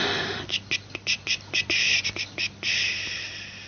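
A breathy exhale fading out, then about a dozen short hissing whispered syllables, as a woman mutters under her breath.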